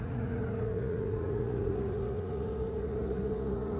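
Superbike engine running at steady revs under way, its pitch easing slightly downward; no gear change is heard.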